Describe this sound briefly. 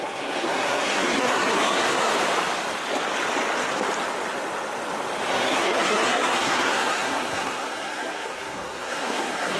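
Small waves washing in over a sand-and-pebble beach.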